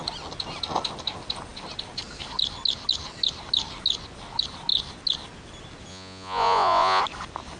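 Male great bowerbird's courtship display sounds: a run of sharp ticks, about three a second, growing louder in the middle. Near the end comes one harsh, rasping call of under a second with a wavering pitch.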